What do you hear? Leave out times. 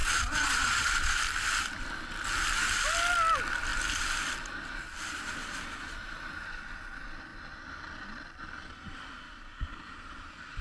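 Wind buffeting an action-camera microphone and skis scraping over icy snow during a fast run.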